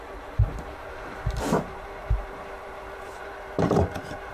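Handling of the yacht's wooden cabin joinery: a floorboard is set back over the bilge opening with a few light knocks, then about four seconds in there is a short clatter of clicks as a hand presses a push-button latch on a wooden panel.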